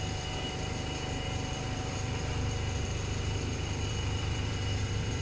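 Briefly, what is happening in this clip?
A Richpeace computerized quilting machine running, its sewing head stitching across stretched fabric: a steady mechanical low hum with a thin high whine over it.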